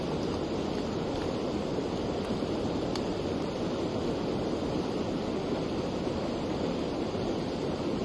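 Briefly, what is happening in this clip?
Steady rush of flowing floodwater, an even noise with no breaks or changes.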